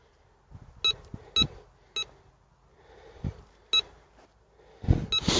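Bounty Hunter Land Star metal detector giving short beeps, about five spread unevenly over a few seconds, as its coil sweeps over a medal buried 45 cm deep: the target signal. A louder scuffing rustle comes near the end.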